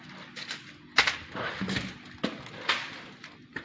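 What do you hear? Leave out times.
Sliced potatoes and meat tipped and shaken out of a plastic bowl onto a paper- and foil-lined baking tray: irregular soft thuds of food landing, with rustling and crinkling of the paper and foil.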